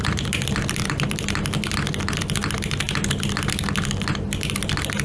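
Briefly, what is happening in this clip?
Fast, continuous typing on a Kalam Unikorn mechanical keyboard: gasket-mounted aluminium plate with no dampening, lubed and filmed Cherry MX Brown switches and GMK keycaps.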